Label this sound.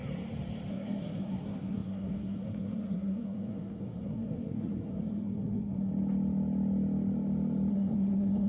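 engine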